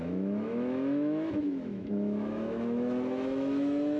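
BMW E46's engine pulling hard under acceleration, heard from inside the cabin. Its pitch climbs for about two seconds, drops at an upshift, climbs again, and drops at another shift near the end. The car has a freshly fitted Tilton racing clutch, whose lighter mass lets the engine rev up quickly.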